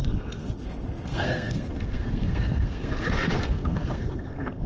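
Wind buffeting the microphone and water washing against a kayak's hull, a continuous rough rumble, with a few short hissy bursts about every two seconds.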